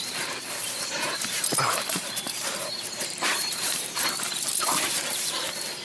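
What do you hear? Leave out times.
Doberman playing tug-of-war.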